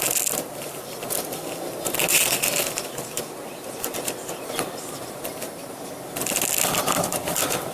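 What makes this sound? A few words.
handling noise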